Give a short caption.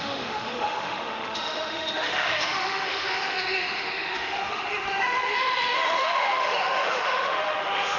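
Live basketball game sound in a large hall.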